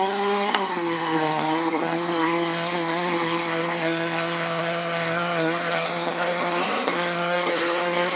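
Dodge Ram pickup's Cummins turbo-diesel running flat out under full load while pulling the weight sled. The engine note dips slightly about half a second in as the sled bites, then holds steady.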